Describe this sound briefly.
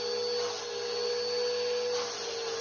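Bissell vacuum cleaners running together through hoses taped into one triple nozzle, a steady motor hum with a high whine. The hum wavers slightly in pitch while the nozzle is worked over the floor.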